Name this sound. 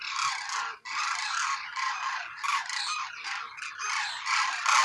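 crane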